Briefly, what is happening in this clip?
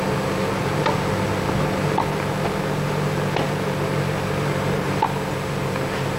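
Tennis ball being hit during a point on a grass court.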